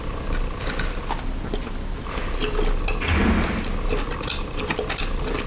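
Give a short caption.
Someone chewing a piece of dried, sugar-coated wild pear (dolbae jeonggwa), with many small, irregular crunches and clicks.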